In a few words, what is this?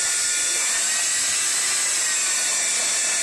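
shop vacuum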